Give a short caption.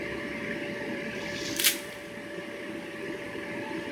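Electric blower of an inflatable water slide running with a steady hum and a constant tone.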